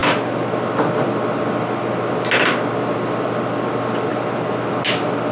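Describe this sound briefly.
Scattered clicks and clinks of a screwdriver and small metal parts against a chainsaw's plastic side cover and the bench, as the cover with its stuck chain tensioner is taken apart.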